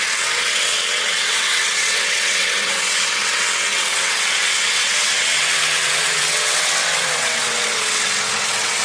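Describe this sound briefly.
Modified-class pulling tractor's engine revving up and running at full throttle as it drags the weight sled down the track.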